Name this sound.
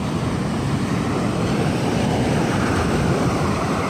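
lake waves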